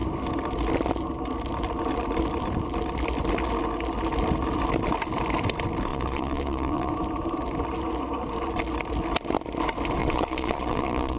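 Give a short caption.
2010 Specialized Stumpjumper Comp mountain bike descending a dirt trail at speed, heard from a GoPro on the bike: a steady rush of tyre and wind noise with constant small rattles and knocks as the bike runs over the rough ground.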